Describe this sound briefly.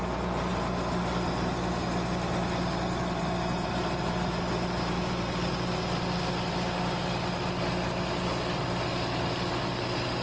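Case IH combine harvester's diesel engine running steadily at idle, with a steady high-pitched whine over the engine note.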